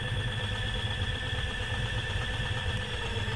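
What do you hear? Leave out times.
Electric go-kart's two-wire DC motor and its controller running on a first power-up test under twist throttle.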